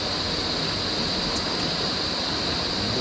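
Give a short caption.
Steady rushing of flowing river water, with a constant high hiss over it.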